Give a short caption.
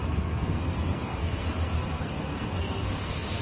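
Steady low rumble of road traffic with a faint hiss above it, without distinct events.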